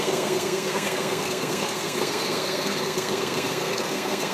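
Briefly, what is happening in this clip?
Aquarium filter running: a steady trickle of moving water with a faint low hum underneath.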